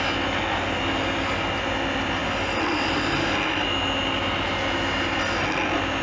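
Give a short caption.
A hand-held turning tool cutting a spinning maple spindle on a wood lathe, a rushing hiss of shavings.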